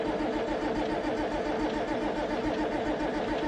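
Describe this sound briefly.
Allis-Chalmers D17's six-cylinder diesel being cranked over steadily on its starter, with the injector lines cracked open to bleed air from the fuel system. The cranking is loud, with a fast, even pulsing.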